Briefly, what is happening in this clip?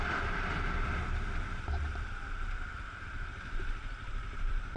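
Wind rushing over a helmet-mounted camera, with a Kawasaki Ninja 250's parallel-twin engine running beneath as the motorcycle rides along.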